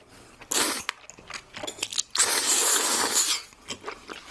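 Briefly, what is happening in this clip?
Slurping of jjajang (black bean sauce) noodles: a quick run of short slurps.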